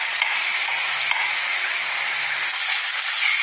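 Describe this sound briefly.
Plantain slices frying in hot oil in a frying pan: a steady sizzling hiss.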